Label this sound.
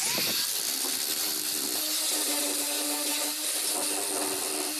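angle grinder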